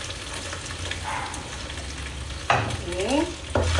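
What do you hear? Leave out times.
Marinated beef sizzling in hot oil in a wok while a spatula stirs it, scraping against the pan.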